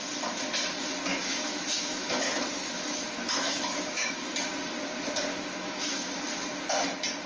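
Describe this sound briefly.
Jumbo prawns in sauce sizzling hard in a pan over high heat as the sauce reduces to a glaze, with a metal ladle stirring, scraping and knocking against the pan again and again.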